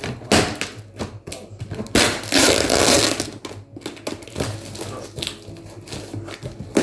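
Scissors cutting through brown packing tape and cardboard on a parcel. A long, loud rip of tape being torn off the cardboard comes about one and a half seconds in, and there are sharp scissor clicks and taps against the box near the end.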